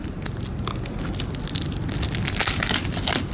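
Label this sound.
wrapper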